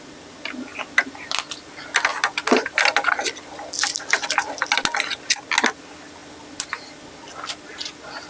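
Irregular clicks, taps and light rattles of small 3D printed plastic alignment feet being handled and fitted under the feet of a laser engraver's aluminium frame on a particleboard spoilboard, over a faint steady hum.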